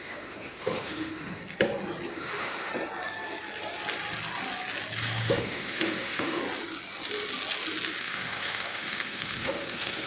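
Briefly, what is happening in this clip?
A spatula stirring and turning dry, separate-grained cooked rice in a nonstick pan: a steady scraping rustle of the grains, with a few sharp knocks of the spatula against the pan.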